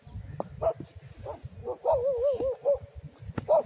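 A dog barking a few times in short calls, with one longer wavering call about two seconds in.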